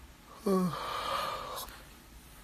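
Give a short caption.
A man breathing close to a phone's microphone.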